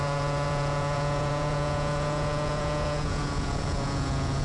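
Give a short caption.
Moped engine running steadily under way.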